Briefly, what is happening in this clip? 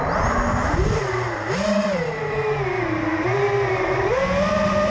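Racing quadcopter's four BrotherHobby Returner R5 2306 2650 kV brushless motors spinning 6-inch propellers on a 5S battery, heard from the onboard camera: a pitched whine that rises and falls with the throttle.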